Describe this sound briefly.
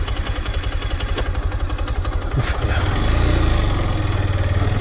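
Motorcycle engine running steadily as the bike is ridden along a rough mountain track.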